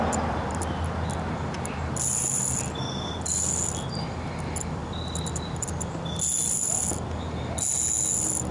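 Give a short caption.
Stainless steel and zirconium magnetic fidget spinner ring being spun and rolled on a finger, with many light clicks as its magnets catch. Several short bursts of a high shrill buzz come through at intervals.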